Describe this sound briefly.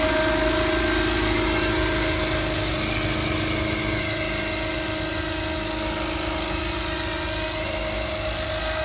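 Radio-controlled scale Gazelle helicopter on T-Rex 600 mechanics in flight: the rotor drive and fenestron tail fan keep up a steady, high, layered whine over a hiss. It grows a little louder and softer as the model moves nearer and farther.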